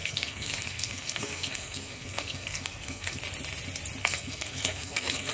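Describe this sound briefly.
Chopped garlic dropped into hot oil in an aluminium kadai, sizzling with fine crackles.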